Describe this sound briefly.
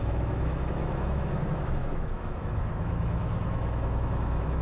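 Volvo FH460 truck's diesel engine heard from inside the cab, a steady low rumble as the truck pulls away and gathers speed.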